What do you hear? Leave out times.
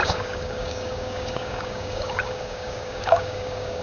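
Water splashing and sloshing in a few irregular bursts as someone wades in a shallow river.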